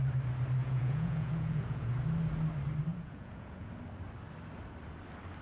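Powerboat engines droning loudly as a boat runs through the inlet, the pitch wavering a little, then falling away about three seconds in to leave a steady rush of water and wind.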